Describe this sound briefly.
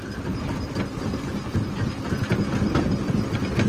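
Jaw crusher running and crushing rock: a steady machine rumble under a dense clatter of stones cracking and knocking in the jaws.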